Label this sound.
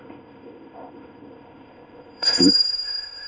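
glass dish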